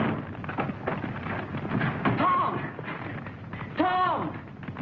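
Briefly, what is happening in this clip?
Open fire crackling and popping in a hearth, with a few louder pops.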